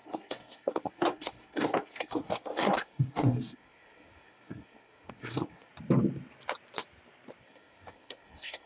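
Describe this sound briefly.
Sharp crackles and clicks of a sealed trading-card box being handled and cut open with a knife.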